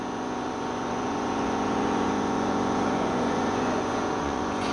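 Steady mechanical drone of running machinery, a constant hum made of many steady tones that holds at one even level.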